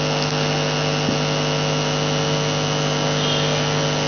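Steady electrical hum with several steady tones running through it, and a faint tick just over a second in.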